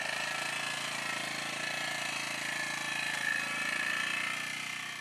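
Polaris ATV engine running steadily as the four-wheeler drives along.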